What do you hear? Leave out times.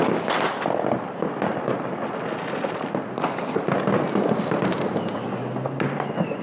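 Many consumer fireworks and firecrackers going off all around: a constant, irregular stream of bangs and crackling pops, some near and some distant.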